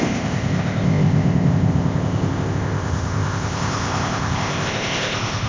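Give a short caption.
A convoy of heavy trucks, among them an ERF prime mover, passing one after another. Their diesel engines run with a steady low drone, and road noise swells each time a truck goes by.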